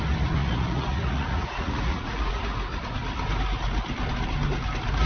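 Forklift engine running steadily as the forklift drives up close.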